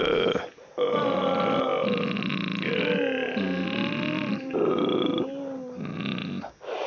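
A person's voice making grunting, groaning noises with a wavering, gliding pitch: one long stretch, then a few shorter bursts.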